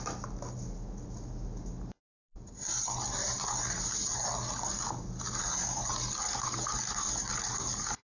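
Wooden spatula stirring raw mango puree and sugar in a hot pan. It makes an uneven scraping, squelching noise that starts about two and a half seconds in after a quieter stretch.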